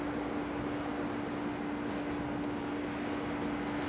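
Steady outdoor background noise: a constant low hum under an even hiss, with a steady high insect buzz, and no distinct events.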